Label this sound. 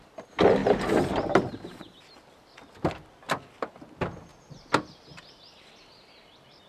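handling, birds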